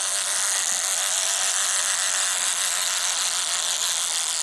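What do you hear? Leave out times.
Wind-up fishing game toy running.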